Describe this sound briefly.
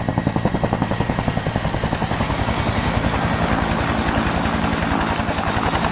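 Helicopter sound: rotor blades chopping rapidly and evenly over a steady engine hum.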